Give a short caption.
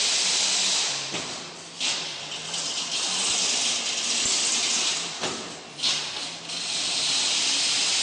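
Automatic chain-link fence weaving machine running through its cycle.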